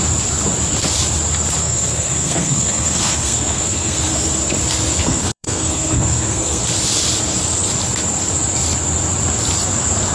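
Steady, high-pitched insect chorus droning on a summer day, over faint low background noise. The audio cuts out for an instant twice, and a louder hiss comes in near the end.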